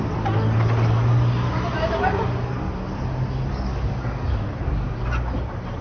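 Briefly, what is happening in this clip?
Street traffic: motor vehicle engines running close by, a steady low hum, with voices in the background.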